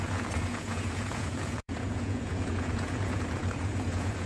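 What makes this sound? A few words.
rain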